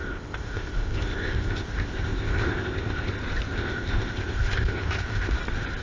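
Mountain bike descending a rough dirt trail: a low rumble from the tyres and wind on the camera, with rapid clicks and rattles from the chain and frame over the bumps, and a steady high buzz. There are a couple of harder knocks about four and a half to five and a half seconds in.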